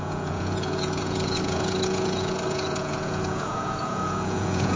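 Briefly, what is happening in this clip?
Caterpillar 247B compact track loader's diesel engine running under load as the machine drives and works its bucket, rising in a couple of swells.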